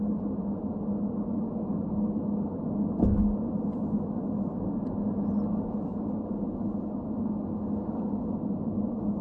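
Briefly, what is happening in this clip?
Steady road and engine noise of a car heard from inside the cabin, with a low hum, driving over a bridge.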